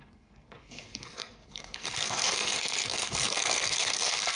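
Snack wrapper being crinkled and handled, starting about two seconds in and continuing as a dense crackling.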